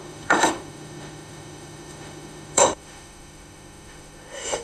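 A metal spoon clinks twice against a stainless steel pot of cocoa while stirring, once about half a second in and again near three seconds. Near the end there is a faint sip as the cocoa is tasted from the spoon.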